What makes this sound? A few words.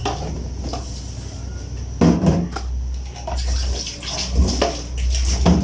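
cookware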